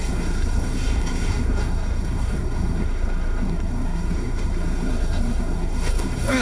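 Mercedes-Benz car engine idling steadily, heard from inside the cabin, after a single thump at the very start.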